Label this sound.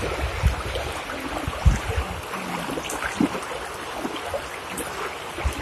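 ambience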